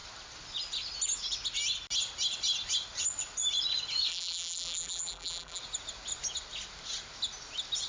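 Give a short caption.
A flock of small songbirds chirping and twittering continuously, many short calls and warbled phrases overlapping.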